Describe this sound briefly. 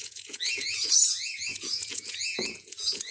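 Stone pestle grinding chili sambal in a stone mortar: fast, regular squeaky scrapes of stone on stone through the wet paste.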